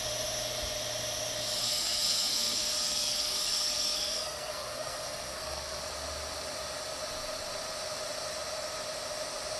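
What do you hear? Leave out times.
TIG welding arc hissing steadily as joints in a tube handrail are welded.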